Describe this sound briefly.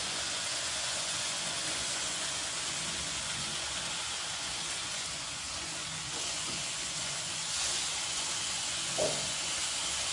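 Marinated lomo beef steaks, with sliced onions and peppers, sizzling steadily on a Korean barbecue grill pan, with a few short sharp ticks now and then.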